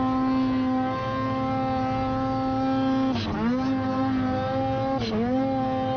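Ski-Doo 850 Turbo two-stroke snowmobile engine running at high revs in deep powder. Twice, about halfway through and again near the end, the revs drop briefly as the throttle is chopped and the aftermarket blow-off valve vents boost with a short, loud push of air, then the engine picks back up.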